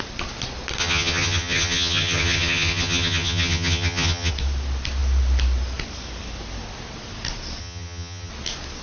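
Pages of a small hand-held paper flip book riffled off the thumb: a fast, fluttering run of paper flicks lasting about five seconds, then a couple of single page clicks near the end.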